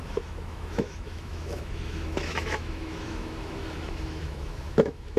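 Skateboard wheels rolling over brick and concrete paving, a steady low rumble, which stops near the end, followed by three sharp clacks from the board.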